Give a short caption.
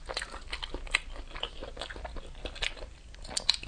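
Close-miked eating: chewing and mouth sounds as spoonfuls of rice in broth are eaten, with three louder bursts spread through.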